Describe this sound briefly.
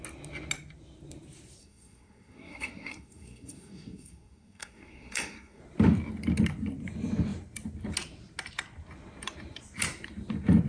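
Adjustable wrench clicking and ticking against metal fittings as quick-disconnect air couplers are threaded into an air filter-regulator unit, in scattered small clicks.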